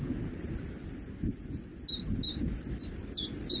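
A small bird chirping, a run of short high notes each dropping sharply in pitch, about two a second, beginning about one and a half seconds in. A low uneven rumble with a few soft thumps runs underneath.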